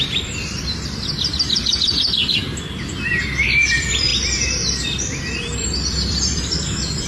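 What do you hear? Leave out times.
Little bittern chicks begging at the nest as they are fed.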